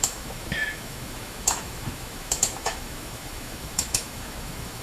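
Scattered sharp computer clicks, about eight of them, several in quick pairs, over a low steady hum.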